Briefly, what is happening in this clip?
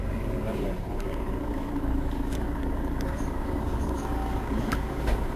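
Mercedes-Benz Citaro Facelift city bus idling at a stop, a steady low engine rumble, with a few short clicks over it.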